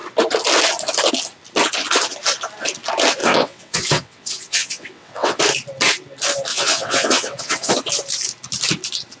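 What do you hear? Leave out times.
Trading-card packaging torn open and crinkled by hand, a run of irregular rustles and rips.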